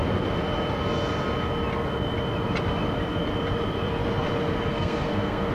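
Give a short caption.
Heavy diesel machinery running steadily, a constant drone with a thin steady whine over it.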